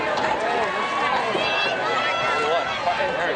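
A crowd of people talking at once: a steady babble of many overlapping voices, none standing out.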